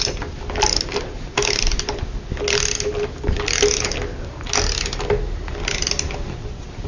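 Hand socket ratchet clicking in short runs, about once a second, as bolts on a diesel cylinder head are turned down in sequence. The clicking fades out in the last couple of seconds.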